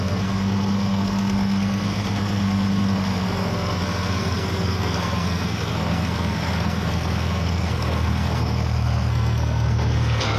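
Diesel engines of a Hitachi hydraulic excavator and a Kobelco excavator working close by, running steadily as they dig and swing soil, the engine note shifting with the load. A short sharp sound comes near the end.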